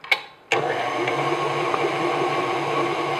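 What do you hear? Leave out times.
A few knocks and scrapes.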